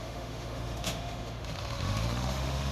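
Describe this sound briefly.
Diesel engine of a Sumitomo SH75U tracked excavator running steadily as it digs wet field soil, with repeated sharp knocks and clanks.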